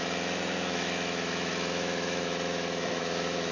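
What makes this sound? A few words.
buggy engine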